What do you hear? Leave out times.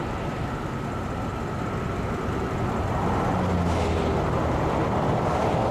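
Boeing TC-135W's four CFM56 (F108) turbofan engines on a low approach with the gear down, the jet noise building as it nears and passes overhead.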